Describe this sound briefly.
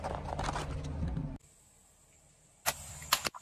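Car tyre rolling over and crushing objects one after another. Paper party hats crackle as they flatten.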